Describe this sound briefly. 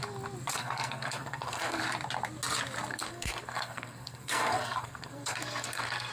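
Mussels in their shells being stirred and tossed in a pot.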